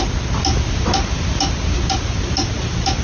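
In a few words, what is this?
cuckoo clock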